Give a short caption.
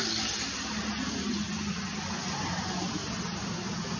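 Busy road traffic: engines of motorcycles, cars and heavy vehicles passing.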